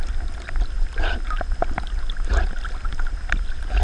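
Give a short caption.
A dog swimming with the camera strapped to its back: water sloshing and splashing around the camera over a steady low rumble, in irregular splashes from its paddling.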